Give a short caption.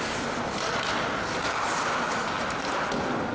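Live ice hockey play in an arena: skates scraping on the ice, with sharp clacks of sticks and puck.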